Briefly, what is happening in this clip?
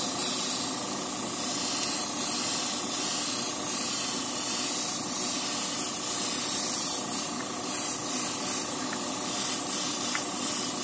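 Airbrush spraying a black base coat.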